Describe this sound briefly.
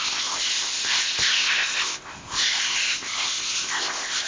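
A lawn sprinkler head hissing as it shoots a jet of water, with splashing as Rottweilers bite at the spray. The hiss breaks off briefly several times.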